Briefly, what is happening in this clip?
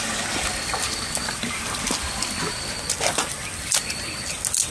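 Garlic cloves being peeled by hand: the dry papery skins crackle and snap in scattered, irregular sharp clicks.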